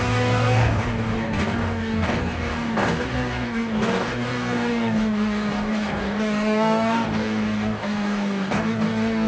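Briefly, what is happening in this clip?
Turbocharged BMW S14B20 2.0-litre four-cylinder in a time-attack race car under hard acceleration.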